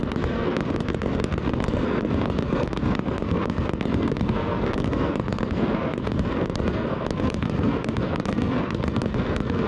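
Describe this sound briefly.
Aerial fireworks going off in a dense, unbroken barrage.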